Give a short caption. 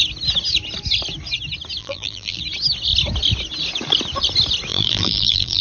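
A crowd of newly hatched chicks peeping continuously in high, overlapping chirps. A few low thuds and rustles come from a hand handling the chicks in a straw-lined cardboard box.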